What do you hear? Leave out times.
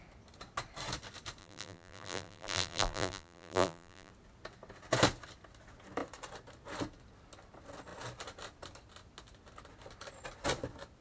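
Utility knife slicing through corrugated cardboard: a run of uneven, scratchy cutting strokes and clicks with short pauses between, some strokes louder than others.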